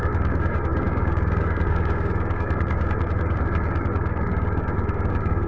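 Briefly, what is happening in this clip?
Two-stroke chainsaw engine idling steadily, chain not cutting.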